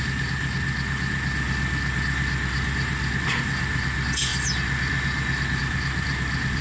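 Diesel engines of a Komatsu excavator and an Isuzu Deca dump truck running steadily, with a steady high whine over the low engine drone. A short falling chirp sounds about four and a half seconds in.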